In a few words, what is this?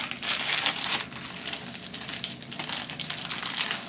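plastic bag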